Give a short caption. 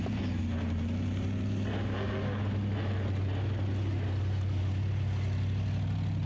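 Rock bouncer's engine revving hard up and down over and over as the buggy climbs a steep dirt hill.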